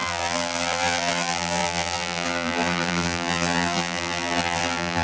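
Demolition-derby pickup truck engines running and revving, their pitch rising and falling, under a steady loud rush of noise.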